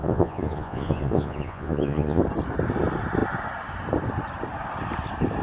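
Outdoor wind noise on the microphone with scattered light taps and knocks at irregular intervals.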